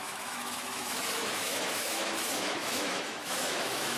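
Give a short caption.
Monster truck engine revving hard and easing off again and again as the truck is driven around the arena.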